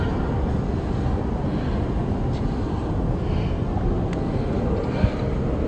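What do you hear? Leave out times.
Steady shopping-mall background noise: a low rumble with faint distant voices.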